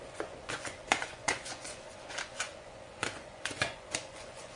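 Tarot cards being shuffled and handled: faint, irregular clicks and flicks of card stock, about a dozen over a few seconds.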